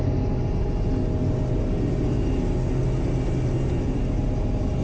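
Claas combine harvester running steadily while cutting wheat, heard from inside the cab: a constant engine and machinery roar with steady humming tones and no change in pitch.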